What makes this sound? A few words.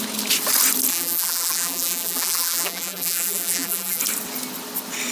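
skin scrubbing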